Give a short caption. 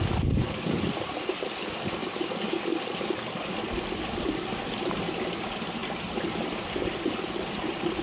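A steady rush of flowing water, with a few short low thumps.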